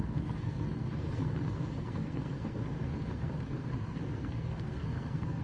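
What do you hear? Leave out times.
A steady low mechanical hum with a faint high tone running under it, unchanging throughout.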